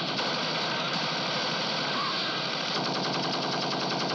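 Sustained automatic gunfire: a dense, unbroken rattle of rapid shots, starting abruptly and holding steady.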